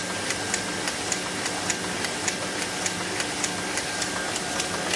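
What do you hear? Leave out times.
Five-colour Heidelberg GTO sheet-fed offset press running: a steady mechanical hum and hiss with a few held tones.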